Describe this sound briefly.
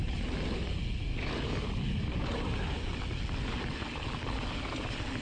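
Wind rushing over an action camera's microphone together with the tyres of a 2021 Specialized Status 160 mountain bike rolling fast over a dirt trail. Scattered knocks and rattles come from the bike going over bumps.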